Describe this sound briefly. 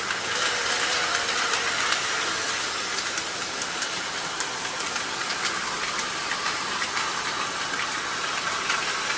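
N gauge model train running along the track.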